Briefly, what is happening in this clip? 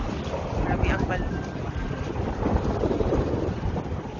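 Wind blowing across a phone's microphone: a steady, unbroken rush.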